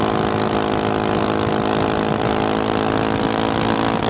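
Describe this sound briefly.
2021 Husqvarna 701 Supermoto's single-cylinder engine with a Wings aftermarket exhaust, cruising under steady throttle, its note holding nearly level with only slight rises and falls. A steady rush of wind and road noise runs underneath.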